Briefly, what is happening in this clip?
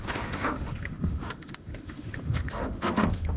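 A hooked hampala barb splashing at the surface as it is brought to a landing net, with the net and its frame clattering and knocking against the boat as the fish is lifted aboard.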